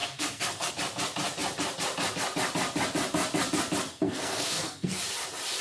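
Hand sanding block with sandpaper rubbed back and forth across a wooden tabletop: quick, short strokes at about four to five a second, then two longer, slower strokes near the end.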